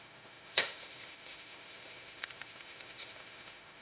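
Cleaning rod being worked through a Remington Versamax shotgun barrel: one sharp knock about half a second in, then a few faint clicks.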